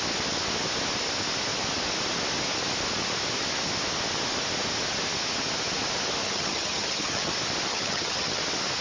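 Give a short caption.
Loud, unbroken rush of wind and water noise on the camera microphone as a bass boat runs a full-speed pass; an even hiss, strongest in the upper range, with no distinct engine note showing through.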